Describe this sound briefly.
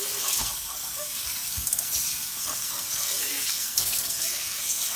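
Mung bean sprouts sizzling in a hot, oil-free pan.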